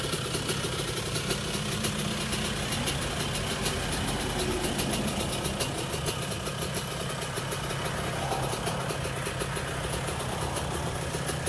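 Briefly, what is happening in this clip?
The 125 cc two-stroke single-cylinder engine of a restored 1990 Honda CR125 idling steadily.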